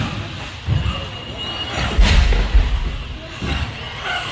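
Schumacher Cougar LD2 electric 1/10 buggy running laps on an indoor carpet track, with a sharp thump about one and a half seconds in and smaller knocks around it.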